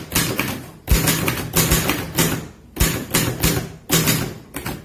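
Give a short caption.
Wanderer Conti 200 manual portable typewriter being typed on: runs of quick key strikes, the typebars clacking against the platen, broken by a few short pauses.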